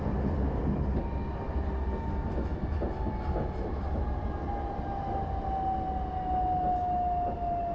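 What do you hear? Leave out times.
Tokyo Metro 16000 series train heard from inside, running with a steady rolling rumble of wheels on rail.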